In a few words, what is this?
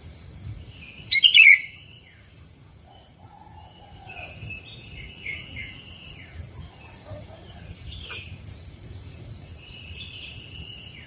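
bulbul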